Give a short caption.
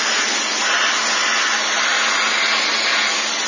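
Pressure-washer jet blasting water onto a radiator's fins: a loud, steady hiss of spray over a constant hum from the machine. The hiss shifts in tone as the jet is moved across the core.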